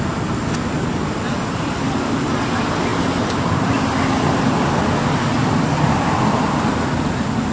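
Steady road traffic noise that swells about three and a half seconds in and eases off near the end.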